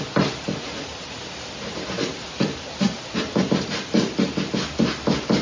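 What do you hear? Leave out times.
Charcoal stick scratching across canvas in quick hatching strokes.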